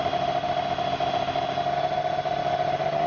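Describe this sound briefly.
BMW E34 M5 straight-six with individual throttle bodies and open velocity stacks, revved by hand at the throttle linkage and held at a steady high rpm, loud with intake noise.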